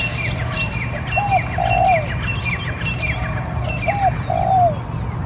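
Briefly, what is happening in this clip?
Morning birdsong.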